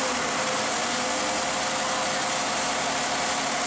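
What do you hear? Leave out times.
A river ferry's engine running steadily, its note shifting in steps a few times.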